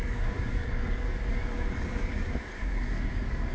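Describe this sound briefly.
Steady loud low rumble of a running road vehicle.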